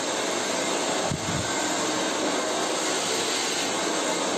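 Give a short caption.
Handheld hair dryer running close by, a loud, steady rush of blown air.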